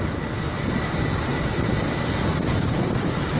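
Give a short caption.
A vessel's engines running steadily at sea, a low drone mixed with the rush of wind and choppy water along the hull.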